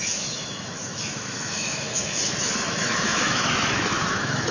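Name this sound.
vehicle engine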